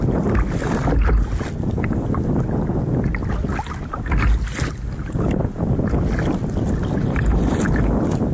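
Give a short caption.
Sea water sloshing and splashing against a plastic sit-on-top kayak's bow as it rides choppy waves, with many short splashes. Wind rumbling on the microphone throughout.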